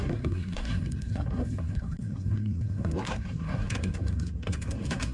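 A boat's motor running steadily at idle, a constant low hum, with a few light clicks and knocks on board.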